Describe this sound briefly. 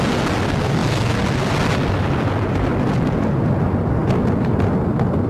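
Bombardment explosions, from bombs and cruise missiles striking a city.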